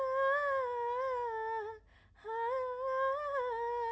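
A woman singing solo and unaccompanied in long, wordless held notes. There are two phrases, each wavering and sliding down at its end, with a short breath break about two seconds in.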